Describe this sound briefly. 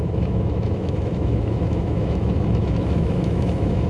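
Storm water after a hailstorm.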